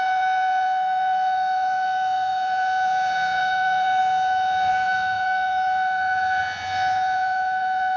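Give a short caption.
Federal Signal 2001-SRNB rotating warning siren sounding a steady single tone, the alert signal of a monthly siren test. The pitch holds level as the horn turns.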